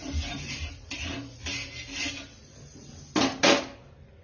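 Butter sizzling on a hot iron tawa while a flat metal spatula scrapes across the pan, spreading the melted butter. About three and a half seconds in come two loud strokes of the spatula on the tawa.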